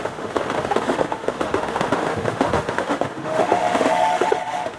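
Miniature steam locomotive sounding its whistle, a steady two-tone note lasting about a second and a half near the end, as a warning at the whistle board before a tunnel. Throughout there is a rapid clatter of clicks from the passenger train running along the track.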